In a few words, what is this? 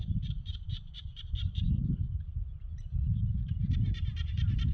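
frog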